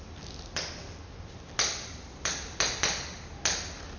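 Chalk tapping and scraping on a chalkboard as letters are written: about six sharp, separate taps of the chalk striking the board, spread over a few seconds.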